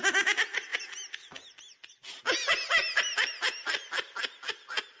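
A person laughing in quick, repeated ha-ha pulses: a bout of about a second and a half, a short pause, then a longer bout of about three seconds.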